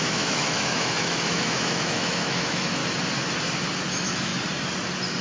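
Steady outdoor background hiss that slowly fades, with two faint high chirps about three and a half and four and a half seconds in.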